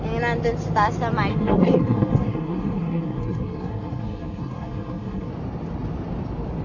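Inside a moving car: a steady low engine drone with road noise, its pitch shifting down a little about three seconds in.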